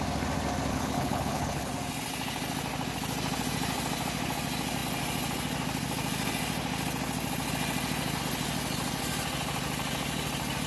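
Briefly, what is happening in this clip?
Engine of a homemade bandsaw mill running steadily with the band blade spinning.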